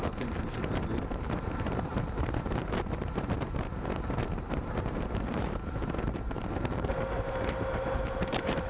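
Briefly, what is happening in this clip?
BMW R1200 GS boxer-twin motorcycle pulling away and gathering speed.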